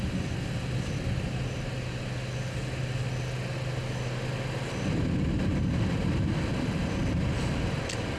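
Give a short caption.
A motor vehicle engine running with a steady low hum.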